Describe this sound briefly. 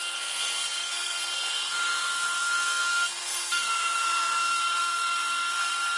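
Kress router spindle on a Stäubli TX60 robot arm running with a steady high whine while milling into a block, the cutter grinding through the material.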